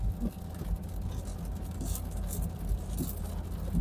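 Inside a car's cabin driving on a wet road in the rain: a steady low rumble of engine and tyres, with a few brief hissing swishes and a low thump near the end.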